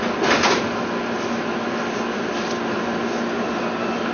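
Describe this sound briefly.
Steady hum inside a Sanyo Electric Railway train's cabin as it stands at a station.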